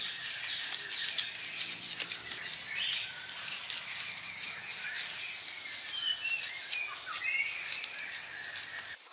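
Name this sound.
insects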